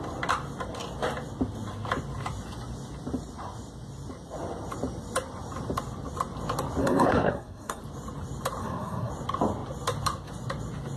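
Scattered small clicks and scrapes of a metal tool working at the carbon-brush holder of a vacuum cleaner motor, with one louder, longer scrape about six and a half seconds in.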